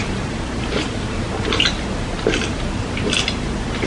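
Sipping a drink through a straw and swallowing, close to the microphone: faint, short mouth sounds, six of them, a little under a second apart.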